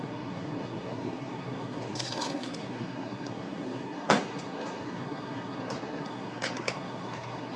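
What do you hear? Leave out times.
Bar tools and glassware at work while a cocktail is mixed: gin and lime juice poured into a steel jigger and shaker tin, with a dozen or so sharp clinks of metal and glass spread through. A steady hum runs underneath.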